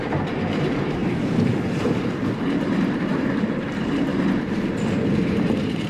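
Steady, indistinct hubbub of a crowded classroom: many people moving about among the desks and chairs and murmuring at once, with no single voice standing out.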